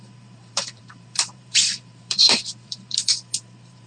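Trading cards and hard plastic card holders handled on a table: a string of short rustles and clicks, with the sharpest clack about halfway through, over a faint steady hum.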